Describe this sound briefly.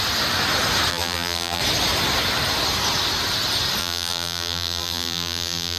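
Road traffic.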